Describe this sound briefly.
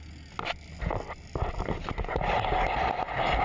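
Wind and sea noise at a sport-fishing boat's stern, with waves breaking close behind.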